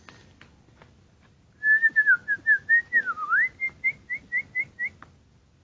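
A run of about fifteen short, clear whistled notes, about four a second, mostly on one high pitch, with one note in the middle swooping down and back up.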